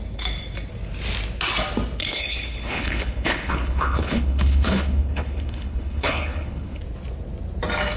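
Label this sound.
trowel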